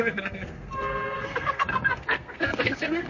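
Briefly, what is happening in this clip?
Voices of a man and a woman laughing and chattering close to the microphone.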